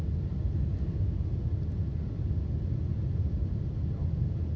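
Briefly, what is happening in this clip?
Steady low cabin rumble of a Boeing 747-8 on its landing approach: engine and airflow noise heard from inside the passenger cabin.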